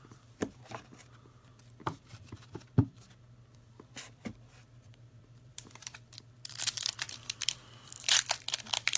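Foil wrapper of a Pokémon trading-card booster pack crinkling and tearing open, with a few sharp clicks and taps from cards being handled before it.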